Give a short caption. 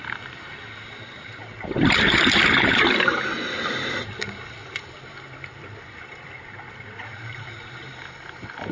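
Scuba diver's regulator underwater.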